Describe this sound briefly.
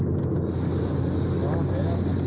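Car interior while driving: steady low engine and road rumble.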